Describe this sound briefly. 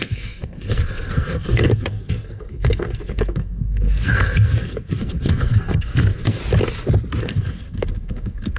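Rubber coolant hose being worked and forced onto a pipe of a new car heater core. The hose is a tight fit. Irregular knocks, clicks and rubbing of rubber and plastic.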